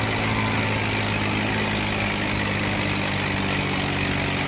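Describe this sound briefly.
Diesel tractor engines, an Eicher 548 among them, running hard and steady under load as two tractors pull against each other in a tug-of-war.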